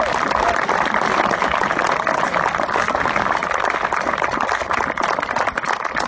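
Audience applauding with many hands clapping, dying down near the end.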